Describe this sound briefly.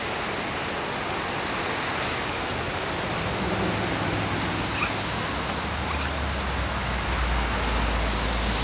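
Rushing whitewater of a fast mountain river, a steady full roar of water.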